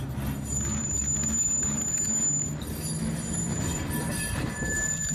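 Heritage electric tram running along its track, with a steady low motor hum and some knocks. A thin, high wheel squeal comes in about a second in, stops, and returns near the end.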